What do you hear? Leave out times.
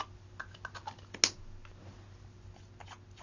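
Scattered light clicks and taps of plastic makeup tubes, caps and bottles and a metal spatula against glass baking dishes as makeup is added to clear slime.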